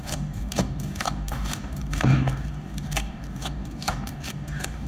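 Fingers poking and pressing into a large batch of slime in a plastic tub, giving irregular small clicks and pops, with one louder pop a little over two seconds in.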